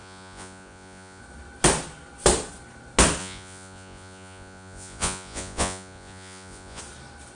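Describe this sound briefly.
Boxing gloves striking a hanging heavy punching bag: sharp thuds at irregular intervals, often in quick runs of two or three punches.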